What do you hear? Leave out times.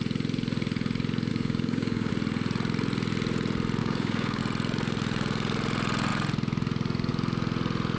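Single-cylinder 196cc Honda-clone engine of a mini bike running as the bike is ridden.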